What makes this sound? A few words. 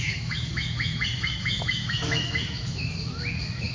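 bird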